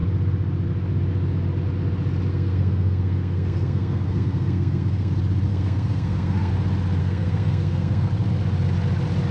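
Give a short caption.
KiwiRail DC-class diesel-electric locomotive approaching, its engine a steady low drone that slowly grows louder and fuller as it nears.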